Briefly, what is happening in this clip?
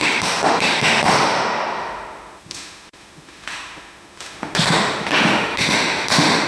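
Cornish scoot (step) dancing: metal-tipped dance shoes strike a wooden floor in a fast, rhythmic run of steps.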